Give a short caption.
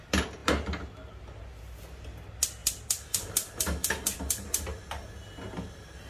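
Two knocks as a stovetop sandwich maker is closed and set on a gas hob's burner grate.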